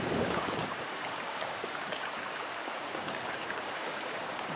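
Wind on the microphone over choppy lake water, with water lapping and small splashes: a steady, fairly faint rush of noise.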